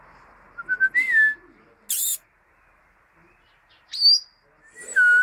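A person whistling short pure notes to a European goldfinch, which answers with brief high chirps and calls. The whistles come about a second in and again, loudest, near the end, with the bird's chirps in between.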